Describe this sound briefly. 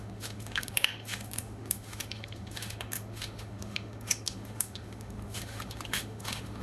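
Thick, glossy slime being squeezed and poked by hand, giving irregular sharp pops and clicks as air bubbles in it burst, over a steady low hum.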